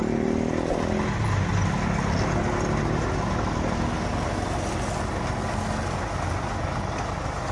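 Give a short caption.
Scania truck's diesel engine idling steadily while its air system builds up pressure.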